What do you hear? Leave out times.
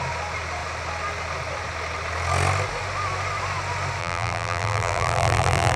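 Tractor's diesel engine running steadily under load while it pulls a rotavator to sow wheat in the field.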